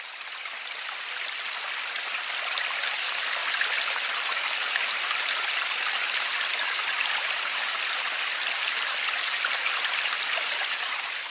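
A small stream running and trickling between icicled, snow-covered branches, a steady rushing of water that fades in at the start and eases off slightly near the end.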